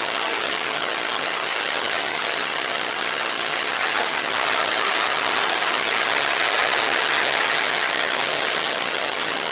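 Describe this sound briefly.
Ocean surf breaking and churning at a river mouth.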